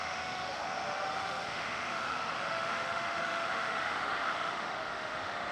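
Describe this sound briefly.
Paramotor's backpack engine and propeller droning steadily as it flies past low overhead.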